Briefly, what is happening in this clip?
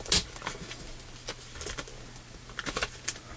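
Clear plastic stamps and their plastic storage sheet being handled.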